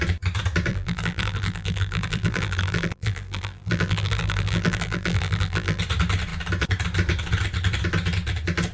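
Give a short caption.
Fast typing on a computer keyboard.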